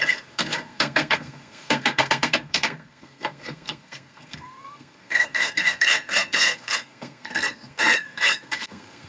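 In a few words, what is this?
metal clinking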